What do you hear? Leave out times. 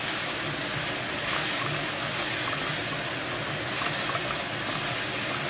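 Vegetable fern shoots stir-frying in hot oil, a steady loud sizzle with small crackles scattered through it.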